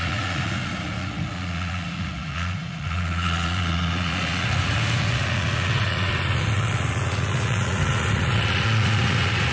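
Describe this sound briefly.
John Deere 3350 tractor's diesel engine running steadily under load as it pulls a disc harrow through the soil.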